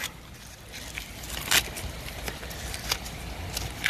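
Dry lower leaves being peeled and torn off the base of a pineapple slip: a few scattered crackles and snaps, the sharpest a little before the middle, over a faint rustle.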